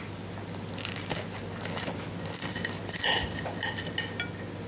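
Knife cutting through a baked puff-pastry apple rose: the crisp pastry crackles and crunches in several bursts, and about three seconds in the blade clinks against the ceramic plate with a short ring, the loudest moment.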